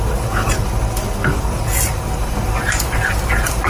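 Wooden spoon stirring a thick milk-and-flour cream sauce in a frying pan: soft scrapes against the pan and wet squelches, scattered a few times a second over a faint steady low hum.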